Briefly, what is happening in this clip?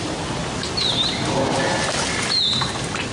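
Newborn macaque baby crying.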